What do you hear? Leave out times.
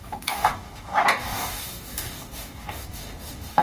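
A cloth rubbing along a shotgun's barrel and forend as it is hand-polished. The rubbing is faint and comes in quick irregular runs of strokes.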